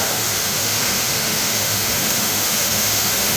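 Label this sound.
cleaver chopping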